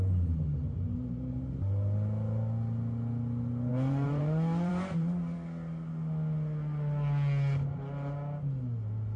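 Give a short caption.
Engine of a 250 whp Peugeot 205 GTI race car, heard from inside the cabin. It runs steadily at low revs and climbs and falls back several times as the car pulls away in slow traffic.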